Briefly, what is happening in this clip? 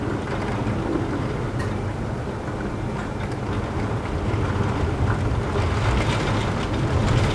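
Rain falling.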